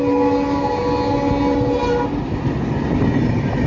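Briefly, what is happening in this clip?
Indian Railways train horns sounding over the rumble and clatter of a moving train. Two short blasts come first.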